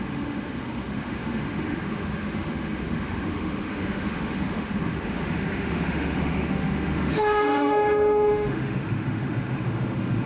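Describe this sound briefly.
A diesel locomotive's air horn sounds four blasts, each a chord of several tones.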